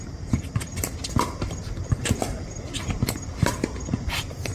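Pickleball paddles striking the hollow plastic ball in a rally at the net: a series of sharp pocks roughly a second apart, the loudest a little over a second in.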